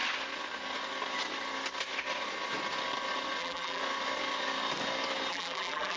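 Vegetable increment cutter running with a steady mechanical hum from its motor and conveyor. A few sharp clicks and knocks come through, a cluster about one and a half seconds in and another about four and a half seconds in.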